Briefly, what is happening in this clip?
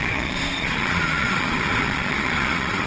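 Sea-Doo personal watercraft running fast across open water: a steady engine note under the rush of spray and wind.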